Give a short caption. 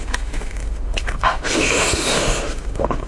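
Close-miked wet chewing and biting of soft braised pig's trotters, with many small mouth clicks and smacks.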